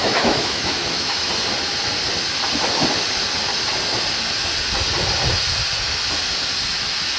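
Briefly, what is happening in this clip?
Shinano Railway SR1 series electric train pulling out.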